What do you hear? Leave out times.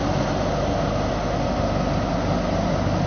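Tractor-powered grain thresher running steadily, its drum threshing the sheaves being fed into it, over the tractor's engine. The steady low engine note lies under a dense noise of threshing.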